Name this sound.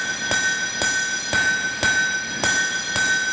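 anvil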